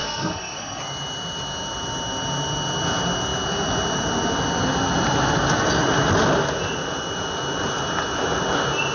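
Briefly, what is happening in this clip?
An R42 subway train running through a tunnel and into a station, heard from on board.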